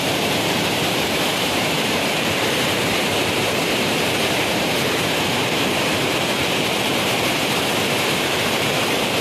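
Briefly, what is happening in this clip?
Fast-flowing, turbulent muddy water rushing steadily past a concrete channel edge, a constant noisy rush.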